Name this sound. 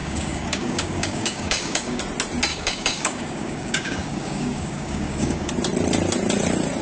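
clicking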